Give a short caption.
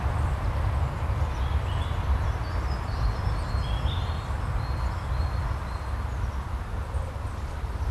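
Woodland ambience: a low rumble of wind on the microphone, with small birds giving thin, high chirps in quick repeated runs.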